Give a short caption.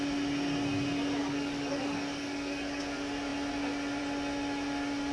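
Steady machine hum from spray-booth equipment.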